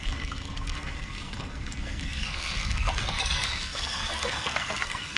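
Water lapping and trickling against a fishing boat's hull, over a steady low rumble of wind on the microphone, with scattered light clicks.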